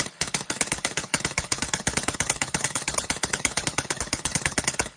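M1919 Browning belt-fed machine gun firing one long burst of about ten shots a second. The burst cuts off suddenly about five seconds in.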